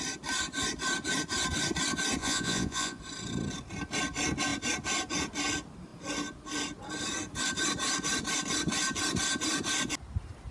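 Hacksaw cutting by hand through an aerated concrete (AAC) block: a quick, rhythmic back-and-forth rasp of the blade, with two short pauses, stopping shortly before the end.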